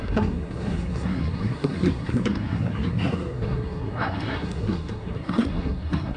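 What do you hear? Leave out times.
A rubber-tyred Yamaman Yūkarigaoka Line people-mover car running along its concrete guideway, heard from the front of the car.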